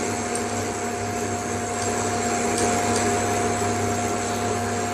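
Induction cooktop heating a pan: a faint, steady electrical hum with a thin steady whine.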